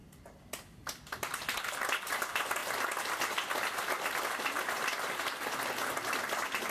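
Audience applause: a few scattered claps about half a second in, quickly swelling into full, steady clapping from many hands.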